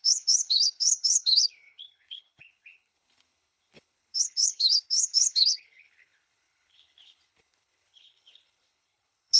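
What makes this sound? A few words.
tit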